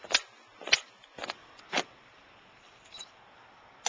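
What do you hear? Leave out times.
Sharp slaps and clicks of a rifle drill.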